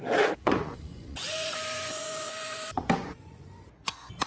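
Woodworking sounds: a few loud rasping strokes, then a small power tool runs steadily with a whine for about a second and a half and stops. A few sharp wooden clicks follow as carved wooden parts are fitted together.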